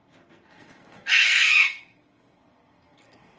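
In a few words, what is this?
parrot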